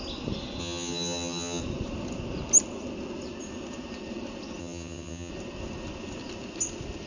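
Sparrows giving two short, sharp high chip notes, about two and a half seconds in and again near the end, with a faint thin whistled note early on, over a steady low rumble.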